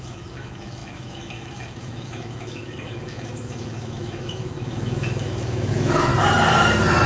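Water trickling with small scattered drips, swelling over the last couple of seconds into a louder, steady bubbling and splashing.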